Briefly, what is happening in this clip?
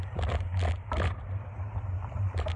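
Ride noise from a bicycle-mounted camera: a steady low rumble, with frequent sharp rattles and knocks as the bike rolls over bumps in the pavement.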